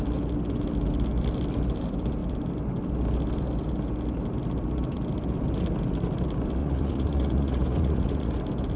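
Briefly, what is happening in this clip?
Steady in-cabin road noise of a moving car: engine and tyre rumble.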